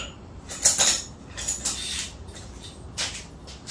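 Geodes knocking and clinking as they are handled: a sharp hit at the start, then several lighter, separate clicks spread through the next few seconds.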